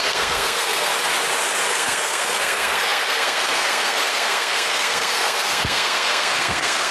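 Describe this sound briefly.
Small hot-spring waterfall splashing down into a shallow pool and stream: a steady rushing of water.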